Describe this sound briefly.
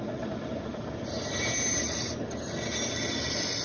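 Bench grinder's abrasive wheel grinding a small steel cobbler's tool forged from bearing steel: a continuous harsh grinding rasp. It breaks off briefly several times.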